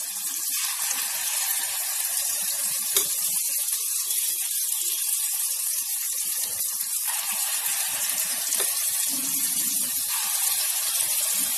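Moong dal vada batter deep-frying in a pan of hot oil: a steady hiss and crackle of sizzling oil, growing slightly louder. One sharp click about three seconds in.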